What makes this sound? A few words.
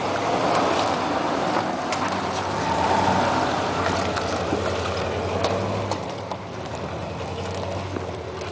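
SUV engine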